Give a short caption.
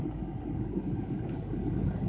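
Van's air-conditioning blower running steadily, air rushing from the dash vents, with the engine running underneath; the system blows cold after the high-pressure line repair.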